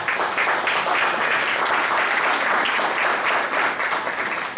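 Audience applauding, many hands clapping together, starting suddenly and dying away near the end.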